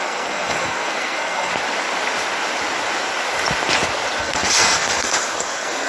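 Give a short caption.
Steady rush of a river running over a rocky bed.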